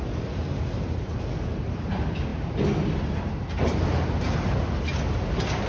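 Freight train's autorack cars rolling past: a steady low rumble of steel wheels on rail, with several sharp knocks from about one and a half seconds in.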